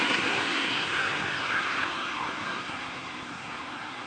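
Small engine of a miniature railway locomotive running steadily as the train passes close and draws away, fading over the last couple of seconds.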